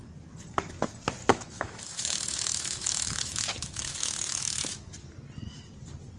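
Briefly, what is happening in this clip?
A cicada buzzing in harsh, rasping bursts.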